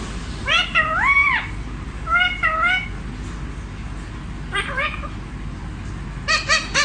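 Rose-ringed parakeet vocalising in four short bursts of high-pitched syllables that slide up and down in pitch, the talking parrot's imitation of words; the first burst is the longest.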